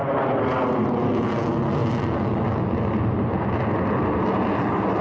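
A jet fighter's engines roaring steadily and loudly.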